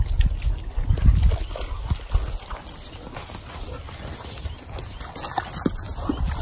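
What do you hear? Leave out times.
Dogs padding and scuffling about on dry leaves and twigs, making scattered small taps and rustles.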